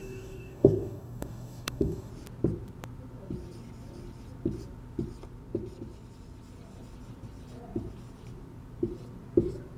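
Marker pen writing on a whiteboard: a string of short, irregularly spaced strokes and taps as a word is written out.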